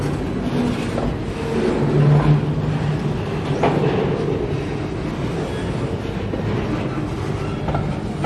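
Empty container flatcars of a freight train rolling past: a steady rumble of steel wheels on rail, with a low hum that comes and goes and a few sharp knocks.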